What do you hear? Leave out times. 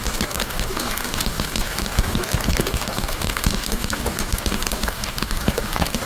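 Continuous water sound, like pouring or running water, with many small splashes and crackles throughout.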